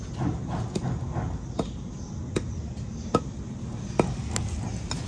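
Light taps and knocks of a wooden stick on artificial turf as a kitten bats at it, with four sharper taps evenly spaced a little under a second apart.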